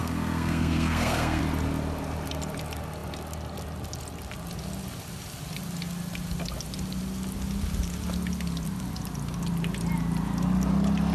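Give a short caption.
Beaten egg frying in a wok of hot oil for telur gulung, with crackling and sizzling as the egg is ladled in and rolled onto a skewer.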